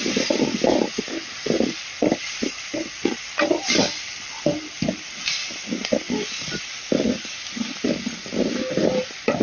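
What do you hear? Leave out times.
Onions and tomatoes frying in oil in a metal kadai with a faint steady sizzle.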